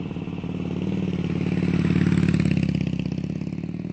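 Motorcycle engine running with a steady, pulsing rumble that swells a little in the middle and eases near the end.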